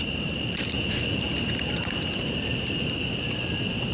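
A few light clicks from fingers handling a flat ribbon cable and paper shim at a TV's T-con board connector, the sharpest about a second in, over steady high-pitched background tones.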